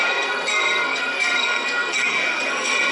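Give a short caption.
Coaster commuter train's diesel locomotive running into the station and passing close by, with bilevel coaches rolling behind.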